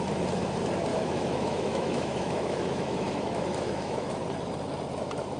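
Wheels of large-scale Pennsylvania Railroad-liveried ride-on passenger cars rolling on steel rails: a steady rumble that eases as the last car passes, with a few faint clicks.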